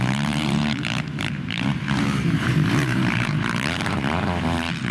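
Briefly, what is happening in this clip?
Racing quad (ATV) engines revving hard as several quads accelerate over the dirt track, their pitch rising and falling and overlapping as they pass.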